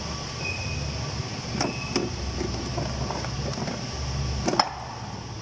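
A car battery being lowered into its tray in the engine bay, with a few knocks of its casing against the tray and bracket. The loudest clunk comes about four and a half seconds in, over a steady low rumble.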